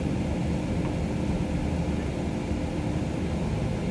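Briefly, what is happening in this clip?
Iveco Crossway bus heard from inside the passenger cabin while driving: a steady low drone of engine and road noise.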